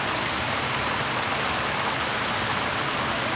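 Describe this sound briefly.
Hot oil in a deep fryer sizzling steadily as batter-coated mini blue crabs fry.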